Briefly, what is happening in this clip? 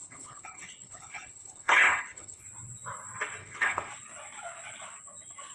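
A metal spoon stirring milk in a plastic cup.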